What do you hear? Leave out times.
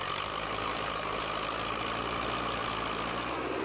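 A vehicle engine running, its pitch shifting up and down.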